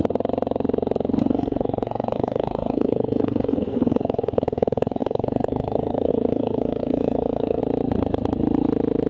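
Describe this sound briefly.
Honda CRF230L single-cylinder four-stroke dirt bike engine running under way, heard from the bike itself, its revs rising and falling several times with the throttle.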